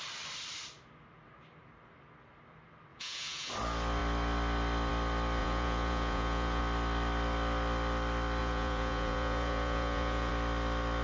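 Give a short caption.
Spray gun hissing as it lays a tack coat of single-stage gloss black.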